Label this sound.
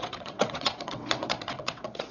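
computer keyboard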